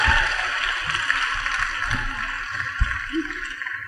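Audience applause in a theatre, dying away gradually and ending just before the next speaker begins.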